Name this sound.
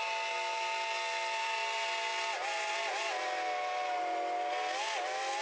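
steam whistle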